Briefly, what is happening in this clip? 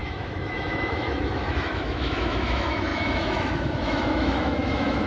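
Boeing 737-300 airliner's CFM56 jet engines on landing approach, passing overhead.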